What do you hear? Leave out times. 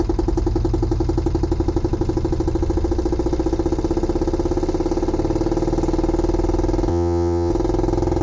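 Volvo Penta MD1B crank-start single-cylinder marine diesel running, with a steady, distinct beat of firing strokes.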